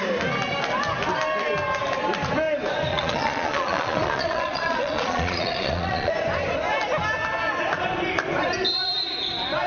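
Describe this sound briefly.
A basketball being dribbled on a hardwood court, its bounces echoing in a gymnasium, under steady shouting from players and coaches.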